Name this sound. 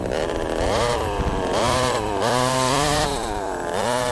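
RC car engine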